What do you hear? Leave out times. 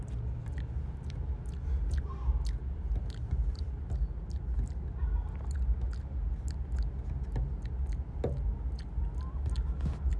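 A mother cat and her kittens eating wet food from a plastic tub: many quick, irregular wet chewing and smacking clicks, over a steady low background rumble.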